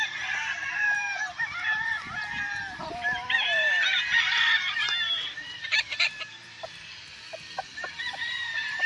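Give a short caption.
Many tethered gamecocks crowing and clucking at once, their calls overlapping.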